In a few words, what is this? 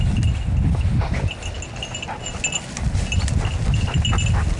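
dog bell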